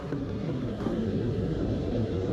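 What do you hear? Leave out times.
Strong wind buffeting the microphone over the rush of breaking surf, with a few light knocks from handling.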